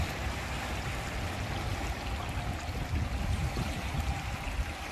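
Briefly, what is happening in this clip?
Small waves lapping and washing over the rocks at the water's edge, with wind buffeting the microphone.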